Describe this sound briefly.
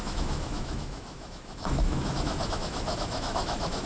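Blue coloured pencil shading on paper.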